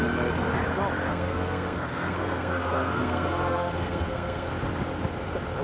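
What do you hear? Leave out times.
Honda CB125F's air-cooled single-cylinder engine pulling up through the gears to about 30 mph, with wind rush on the microphone.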